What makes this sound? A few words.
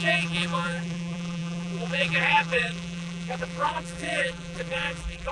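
car engine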